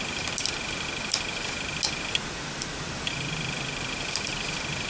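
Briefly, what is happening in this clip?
Scattered light clicks and taps of metal tweezers against an opened iPod Nano's aluminium frame and internal parts as tape and pieces are picked out, a few of them sharper than the rest. A faint high whine comes and goes in stretches.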